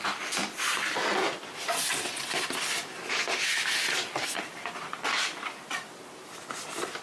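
Stiff printed cards and card packaging being handled by hand: a run of irregular papery rustles, slides and light taps, busiest in the middle and thinning out near the end.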